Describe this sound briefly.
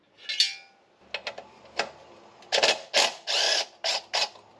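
Cordless power tool run in repeated short bursts on the bolts of a Nissan 350Z's transmission brace, among clicks and clatter of metal parts being handled.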